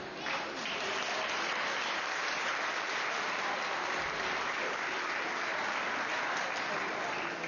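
Audience applauding steadily for several seconds. The clapping swells about half a second in.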